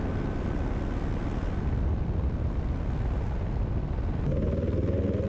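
Helicopter rotor and engine noise mixed with rushing air, heard from a camera hanging on the long line beneath the helicopter. About four and a half seconds in, the hiss drops off and a lower, steadier sound takes over.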